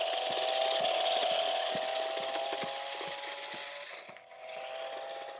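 Small electric motors and plastic gearboxes of a toy RC stunt car whining steadily as it drives over gravel, with tyre crunch and scattered ticks of small stones. The sound fades as the car moves away, dips briefly about four seconds in, then picks up again.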